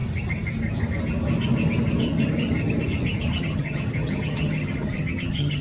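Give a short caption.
Birds chirping busily over an insect's steady, evenly pulsed high buzz.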